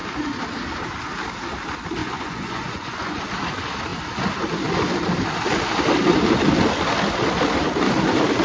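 Plastic sled sliding fast down a snow slope: a steady rushing noise of the sled on the snow with wind buffeting the microphone, getting louder about halfway through.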